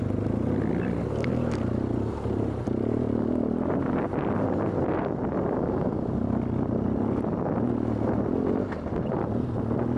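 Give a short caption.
BMW R 1200 GS Adventure's boxer twin engine running on a loose, rocky gravel track, with frequent knocks and rattles from the bike riding over the stones.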